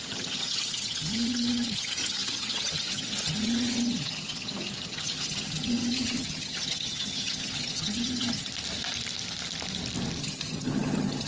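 Fish pieces frying in hot oil in a kadhai, a steady sizzle and crackle. A low tone rises, holds briefly and falls away five times, about every two seconds.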